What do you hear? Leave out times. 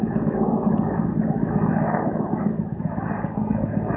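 Helicopter flying low overhead, with a steady engine and rotor drone.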